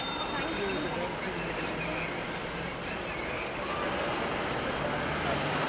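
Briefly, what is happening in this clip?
Street traffic.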